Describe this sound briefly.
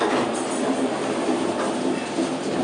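Schindler 330A hydraulic elevator's doors sliding open on arrival at a floor, the door operator running with some rattling clatter. A low hum stops just as the doors begin to move.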